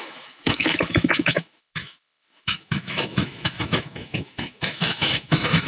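Quick, irregular tapping and clicking on a computer keyboard: a short run about half a second in, then after a brief pause a longer run of quieter taps.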